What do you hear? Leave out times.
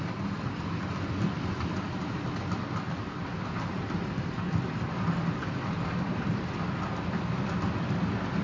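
HO scale model goods train running along the track: the Auscision X34 and Austrains T387 model locomotives' motors whirring and the wagons' wheels rolling over the rails.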